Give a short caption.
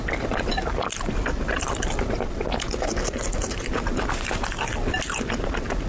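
Close-miked eating: wet, sticky chewing and biting of braised pork skin and enoki mushrooms in chili oil, a continuous run of mouth clicks and smacks.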